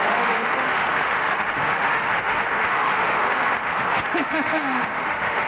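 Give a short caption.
Studio audience applauding steadily.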